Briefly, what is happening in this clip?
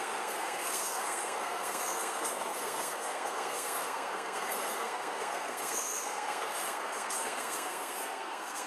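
R160 subway train passing at speed without stopping: a loud rush of steel wheels on rail with rail-joint clicks and a few brief high wheel squeals.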